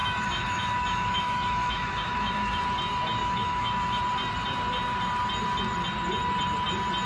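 Model freight train of hopper cars rolling along the layout track, a steady low running rumble with a steady high-pitched tone over it.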